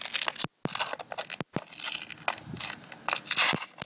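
Small amounts of dry nitrogen triiodide detonating on concrete as a rock is rolled over them. A series of sharp cracks: two pairs in the first two seconds, then a cluster near the end.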